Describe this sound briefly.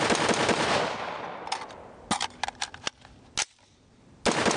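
AR-15-style rifle firing two rapid strings of about eight and seven shots, each trailing off in a long echo. Between them come a handful of separate sharp metallic clicks from the rifle being handled, as in a magazine change.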